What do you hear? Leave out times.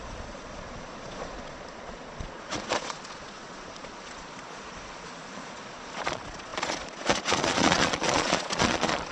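Steady rush of a fast river, with intermittent rustling and clicking as a cast net with lead sinkers is untangled and handled on the rock.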